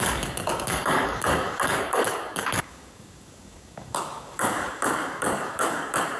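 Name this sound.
table tennis ball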